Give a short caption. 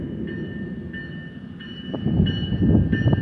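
Metra Electric bilevel electric train approaching.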